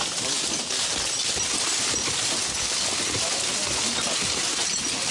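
Dry fallen leaves crunching and rustling under walking boots and the wheels of canoe carts rolling along a leaf-covered trail, a dense steady crackle.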